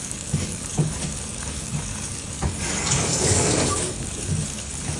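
Pot of water with vegetables and meat boiling hard, a steady bubbling that gets a little louder for about a second near the middle.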